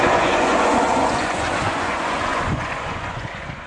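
Scania R500 truck's V8 diesel engine running as the truck drives along, its sound slowly falling away and fading out near the end.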